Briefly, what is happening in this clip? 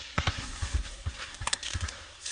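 Outgoing machine-gun fire.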